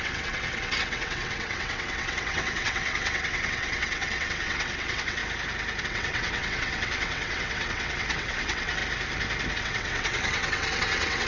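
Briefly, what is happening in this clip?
An engine running steadily, with a constant high whine over the hum.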